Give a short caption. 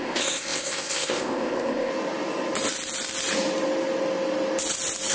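Shielded metal arc (stick) welding on square steel tubing.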